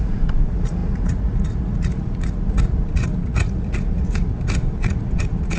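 Chef's knife slitting open a yellowtail snapper's belly on a wooden board: a string of short, crisp snipping ticks, about three a second, starting about half a second in, as the blade cuts through the skin and flesh.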